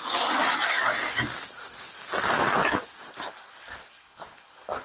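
Rustling and handling noise, a louder scrape about two and a half seconds in, then light footsteps on a gritty concrete workshop floor, about two steps a second.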